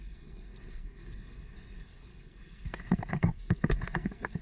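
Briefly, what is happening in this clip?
Mountain bike rolling down a dry dirt trail strewn with leaves.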